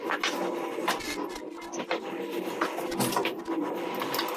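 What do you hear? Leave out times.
Small metal clicks and clinks of screws, spacers and nuts being handled and fitted while aluminium bracket plates are assembled by hand.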